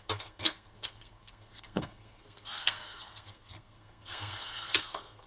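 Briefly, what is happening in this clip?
Screwdriver clicking and scraping on small screws and the metal chassis of a Swann DVR as its circuit board is unscrewed.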